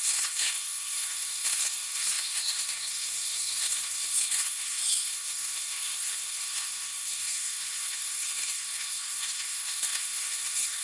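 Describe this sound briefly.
Dockside sound sped up forty-fold with the time-lapse: a high, buzzing chatter full of quick chirps and frequent clicks over a steady thin tone, with nothing low left in it.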